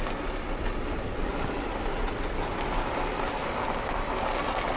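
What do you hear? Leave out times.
Jeep Wrangler JK rolling along a rough dirt trail.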